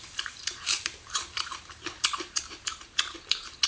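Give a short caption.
Close mouth sounds of biting and chewing a whole octopus with its ink-filled head. A dense run of sharp clicks and smacks goes on throughout, thinning for a moment now and then.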